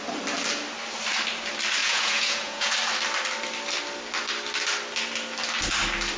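Small plastic sachet crinkling and rustling in the hands as it is torn open, a run of short crackles with a sharper snap about five and a half seconds in.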